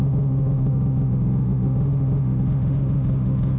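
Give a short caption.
Snowmobile engine idling steadily.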